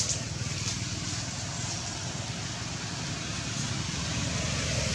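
Steady low rumbling background noise, growing a little louder near the end, with a few faint clicks near the start.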